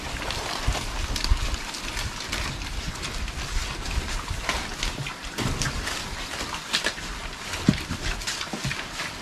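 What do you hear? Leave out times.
A group of young pigs feeding on a pile of fresh green leaves: irregular crunching and chomping with the leaves rustling.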